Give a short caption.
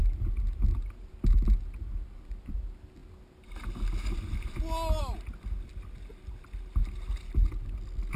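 Wind rumbling on a small camera's microphone and water splashing around a fishing kayak at sea while a fish is fought on rod and line.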